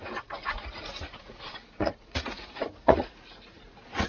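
Flat wall stones knocking and clacking together in a few sharp hits, the loudest a little past three seconds in, with scuffing and a sack rustling between them, as a dry-stone wall is taken apart by hand.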